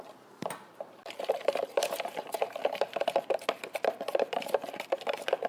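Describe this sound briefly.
A utensil stirring thick white glue and glitter glue in a bowl, making fast, uneven clicking and scraping against the bowl.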